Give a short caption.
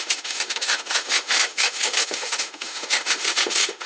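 Peel ply being pulled off the cured epoxy carbon-fibre laminate of a surfboard.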